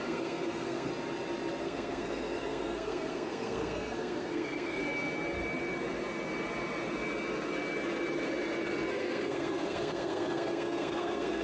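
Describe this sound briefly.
Kirby G5 upright vacuum running with its carpet shampoo system fitted and the self-propelled drive engaged: a steady motor drone that swells and eases slowly in loudness.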